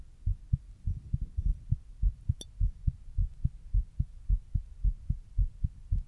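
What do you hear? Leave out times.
A human heart beating quickly, heard as a steady run of closely spaced, deep thumps. A few faint clicks sound over it.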